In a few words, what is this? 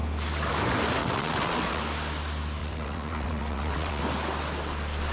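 sea waves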